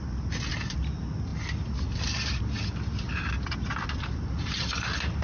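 In-shell peanuts rattling and scraping against each other in a tray as a hand picks through them, in several short bursts, the loudest near the end. A low steady rumble runs underneath.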